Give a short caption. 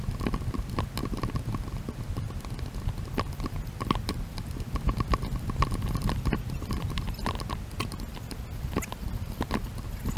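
Footsteps on a dirt and rock trail, a quick, irregular run of steps, over a steady low rumble.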